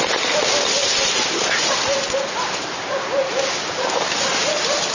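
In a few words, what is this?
rustling brush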